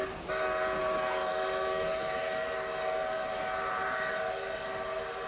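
A locomotive at the head of the train sounds a long multi-note warning signal, broken briefly near the start and ending near the end, over the rumble of passenger coaches rolling past.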